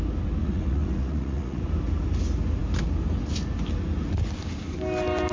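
Steady low rumble with a single thump about four seconds in; near the end a train horn begins to sound, a steady pitched blast.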